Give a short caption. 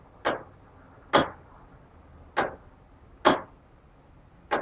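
Linderoth tower-clock movement from 1898 ticking.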